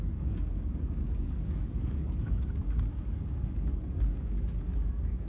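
Cabin noise of an Airbus A320-214 rolling along the runway after landing: a loud, steady low rumble from its CFM56 engines and wheels, with a few faint clicks.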